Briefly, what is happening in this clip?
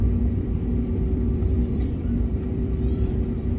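Inside an Airbus A321neo's cabin on the ground, the engines run at idle with a steady low rumble and a two-tone hum.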